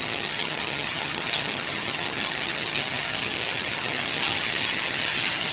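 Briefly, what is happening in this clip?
Sawmill machinery running steadily.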